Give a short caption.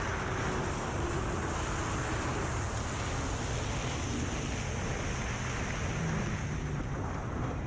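Snowmobile engine running at trail speed under a steady loud rush of noise.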